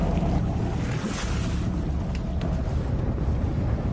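Charter boat's engine rumbling steadily under wind buffeting the microphone and water washing against the hull, with a short rush of noise about a second in.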